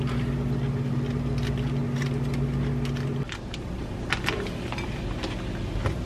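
A kitchen appliance's steady electric hum cuts off abruptly about three seconds in. Light taps and clicks of food and dishes being handled on the counter run throughout.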